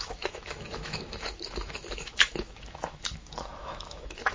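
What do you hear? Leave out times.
Close-miked chewing of seafood: many small wet clicks and crunches of the mouth working through chewy food.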